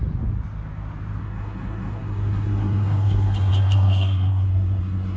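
A road vehicle passing on the road alongside, growing louder to a peak about three and a half seconds in and then fading, over a steady low rumble.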